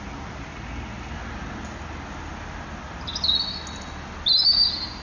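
Outdoor garden ambience: a steady low rumble with two short bird calls, each about half a second long, the first about three seconds in and the second a second later.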